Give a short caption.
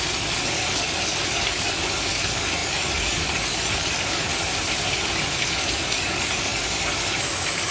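Heavy rain pouring steadily, with runoff streaming off the edge of a roof that has no gutters.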